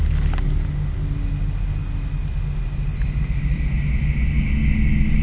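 Crickets chirping in a steady pulsing pattern over a low, continuous rumble that swells a little near the end.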